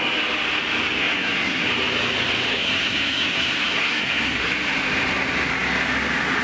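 Delta Unisaw's repulsion-induction bullet motor running with the saw blade turning, a steady hum under a high whine that climbs just after start-up and sags slightly near the end. It is running backwards, because its brush ring has been shifted about 30 degrees from the proper position.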